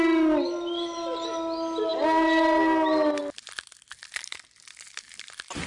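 Horror-film soundtrack: a loud, long held pitched tone with rich overtones, sliding down in pitch and back up, that cuts off abruptly about three seconds in. Faint crackling clicks follow, and a loud noisy rush starts near the end.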